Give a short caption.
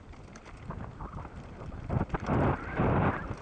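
Mountain bike rolling fast down a rocky dirt trail: tyres running over loose stones and the bike rattling and knocking over bumps.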